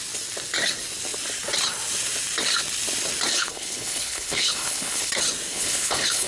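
Zucchini pieces sizzling as they fry in a wok, stirred with a utensil that scrapes through them about once a second.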